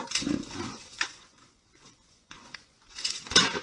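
Bear vocalizing in short, breathy bursts: several in the first second or so, a lull around two seconds in, then louder ones near the end.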